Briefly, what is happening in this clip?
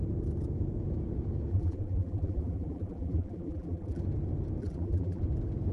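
MAN LE280B 4x4 truck's diesel engine running steadily while driving.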